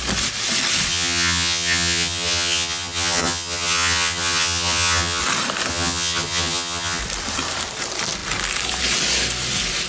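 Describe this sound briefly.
Bubble wrap around a parcel crinkling and rustling as a hand rubs over it with a tissue.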